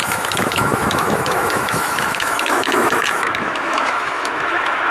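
Aerosol can of black spray paint hissing, cutting off about three seconds in, with a scatter of sharp clicks during the spraying.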